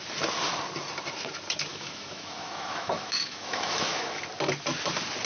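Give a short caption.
Irregular small clicks, taps and light knocks of a plastic CD-player disc-loader frame and small tools being handled on a workbench.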